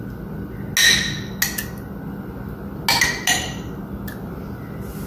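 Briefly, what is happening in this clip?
Metal spoon clinking against the salsa jar and the plate as thick salsa is scooped out and dropped: several sharp clinks.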